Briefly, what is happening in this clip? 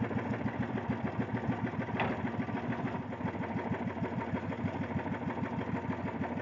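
Small engine of a motorized outrigger boat running steadily with a fast, even putter.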